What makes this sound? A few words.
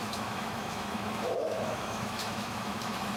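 room hum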